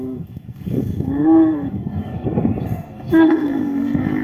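Dromedary camel moaning and grumbling as it is milked: several long, low moans with a rougher, noisier stretch between them.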